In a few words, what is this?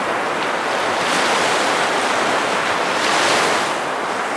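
ocean waves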